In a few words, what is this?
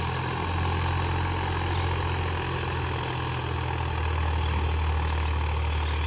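tractor engine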